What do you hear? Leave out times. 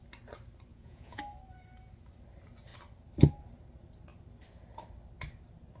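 A metal spoon scooping pumpkin puree out of a can into a stainless steel bowl: scattered light clicks and scrapes of metal on metal.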